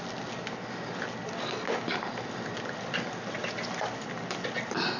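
Hands working a boat lily's soil-packed root ball apart in a plastic basin: potting soil crumbling and rustling. Three sharp clicks come about 2, 4 and 5 seconds in.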